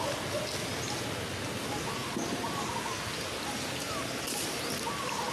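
Outdoor ambience: a steady hiss with faint, scattered chirping calls. Two sharp clicks come through it, a weaker one about halfway in and a louder one about three-quarters of the way in.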